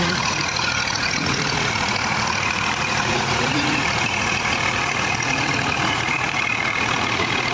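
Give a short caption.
Diesel locomotive engine running steadily at close range.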